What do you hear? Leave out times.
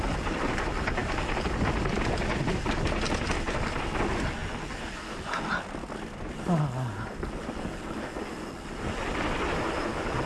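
Wind rushing over the camera microphone mixed with the noise of a hardtail mountain bike ridden along dirt singletrack: tyres rolling on dirt and the bike knocking over bumps.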